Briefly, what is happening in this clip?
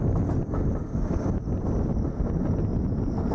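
Train running at speed behind English Electric Class 40 diesel D345: a dense, steady rumble of engine and wheels on the rails.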